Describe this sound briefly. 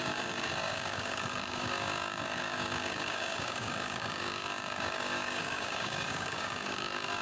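Electric motor spinning a polishing wheel while a buffalo horn jewellery piece is pressed against it: a steady motor hum under a grinding hiss.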